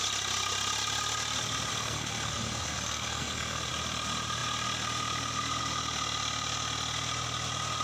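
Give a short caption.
Diesel farm tractor engine running steadily while a rear rotary tiller churns wet mud.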